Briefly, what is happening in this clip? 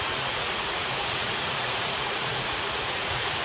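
Steady rush of water pouring over a small stone spillway into the pond.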